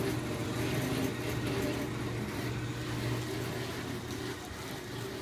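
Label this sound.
insulation blower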